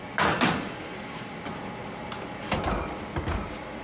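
A metal baking pan clanks sharply against the oven rack about half a second in, the loudest sound, with a smaller knock just after. Near the end come duller knocks and a low thud as the rack goes in and the oven door is shut.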